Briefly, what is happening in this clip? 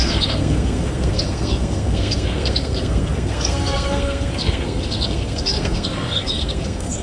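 Roosters crowing.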